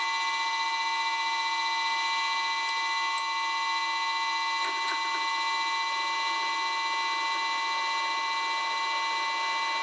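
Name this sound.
lathe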